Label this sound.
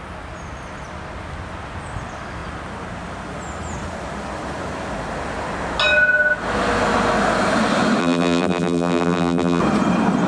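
tram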